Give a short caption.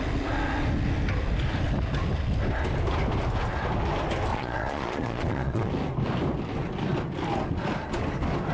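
Mountain bike being ridden over rough ground, picked up by a GoPro on the bike or rider: a steady rumble of tyres and wind on the microphone.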